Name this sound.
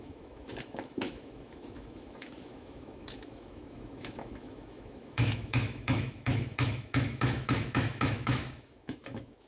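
hammer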